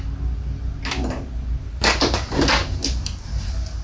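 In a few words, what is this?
handling noise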